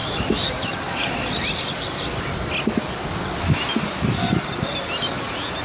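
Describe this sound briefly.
Small birds chirping in quick, short high calls over a steady outdoor hiss.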